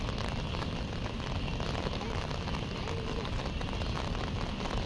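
Rain falling steadily: an even hiss full of fine ticks.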